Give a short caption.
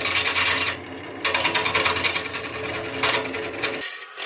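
Wood lathe turning an oak-root-and-resin blank while a gouge cuts into it: a continuous rasping scrape full of quick ticks.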